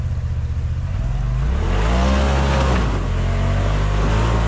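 Can-Am Maverick X3 Turbo R side-by-side's turbocharged three-cylinder engine running low under load, then revving up louder about two seconds in and holding the higher revs.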